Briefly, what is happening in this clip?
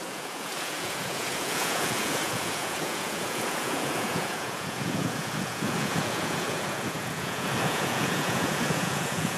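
Small ocean waves breaking and washing up a sandy shore.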